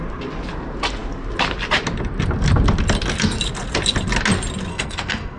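A bunch of keys jangling, with many irregular metallic clicks at a wooden garage door.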